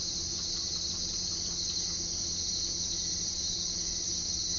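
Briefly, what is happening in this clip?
A steady, high chorus of night insects runs throughout.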